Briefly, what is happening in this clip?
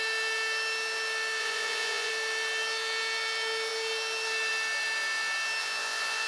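Handheld electric router running at full speed with a steady high whine, its small carving bit cutting freehand into a wooden sign board. The pitch sags slightly now and then as the bit takes more load.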